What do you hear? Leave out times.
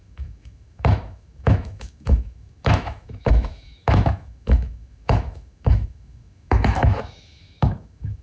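High-heel sandals stomping on Play-Doh on a wooden floor.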